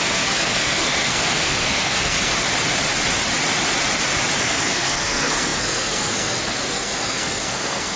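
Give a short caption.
A waterfall's water rushing steadily over rock.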